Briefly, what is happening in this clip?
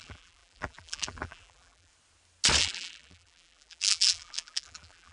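Footsteps and brush rustling as a person walks through dry scrub and along a dirt track, in several short crunching bursts.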